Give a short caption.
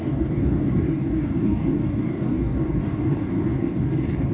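Steady cabin noise of a Boeing 737-800 airliner heard from a window seat over the wing: a constant low rush of airflow and engine drone, with a faint steady hum above it. The aircraft is preparing to descend.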